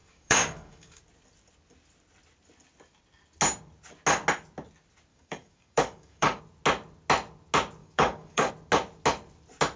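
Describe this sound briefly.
Hand hammer striking a punch held on a red-hot railroad spike on an anvil, punching a hole through the hot steel.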